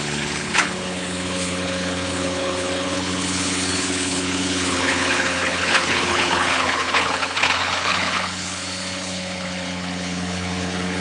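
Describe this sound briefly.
Ventrac 4500 compact tractor engine running steadily under load, its pitch shifting now and then, with stretches of hiss as the V-blade shoves snow.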